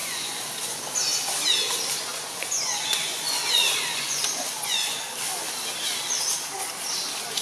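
A series of short, high-pitched animal calls, each falling steeply in pitch, repeating about once a second over steady outdoor ambience.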